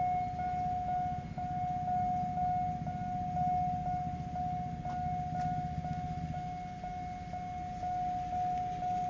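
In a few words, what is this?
level crossing bell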